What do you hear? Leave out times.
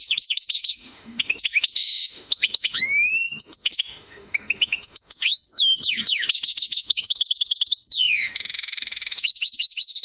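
European goldfinch singing.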